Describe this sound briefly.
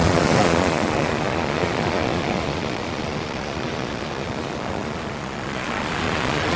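Ocean surf breaking on a beach, a steady wash that swells and eases several times as waves come in, with wind buffeting the microphone.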